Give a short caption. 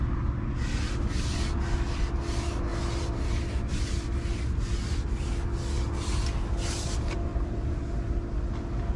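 Wind buffeting the camera microphone.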